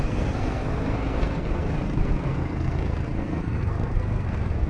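Single-cylinder dual-sport motorcycle engine running steadily while riding along a gravel track.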